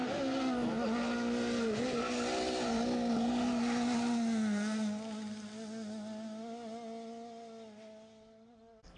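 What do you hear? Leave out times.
Rally car engine running at high revs along a tarmac stage, its pitch rising and dipping again and again.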